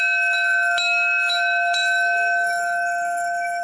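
A ship's bell and an altar bell rung together. Repeated strikes come about two a second for the first two seconds, then the ringing carries on and slowly fades.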